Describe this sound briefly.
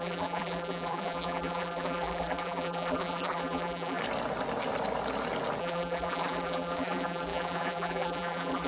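Pochero stew of beef and vegetables simmering in a stone-coated wok, bubbling and crackling steadily.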